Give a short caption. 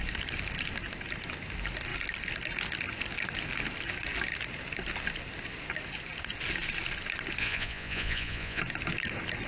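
Heavy rain hissing down on wet pavement.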